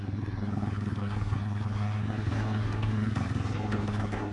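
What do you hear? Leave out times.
Quad bike engine running as it drives past towing a wood chipper.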